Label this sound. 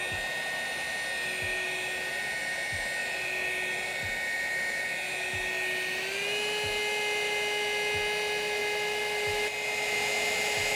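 rotary polisher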